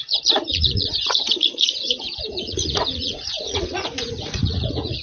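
Young chicks peeping in a dense, continuous run of short high cheeps, with domestic pigeons cooing low underneath.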